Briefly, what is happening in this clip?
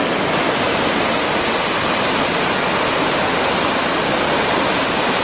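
Water pouring through sluice-gate openings into a concrete canal channel at high flow, a steady, unbroken rush.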